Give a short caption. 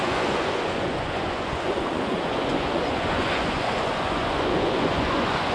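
Whitewater rapid in a river canyon.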